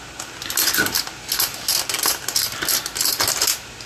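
Small screwdriver turning a screw out of a plastic lamp base: a quick, irregular run of light clicks and ticks.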